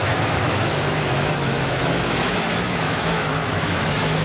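Several semi late model dirt track race cars racing at once, their V8 engines running hard together in a loud, steady blare with a low drone underneath.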